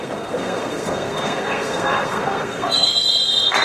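Voices chattering in a gym hall, then about three seconds in a single high, steady whistle blast from the referee, held for about a second before it cuts off.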